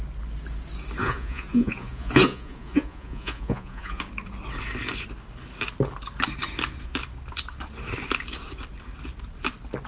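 Biting into and crunching a column of frozen flavoured ice: a string of sharp, irregular crunches and snaps.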